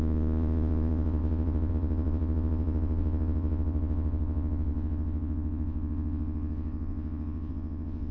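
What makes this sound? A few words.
motorcycle engine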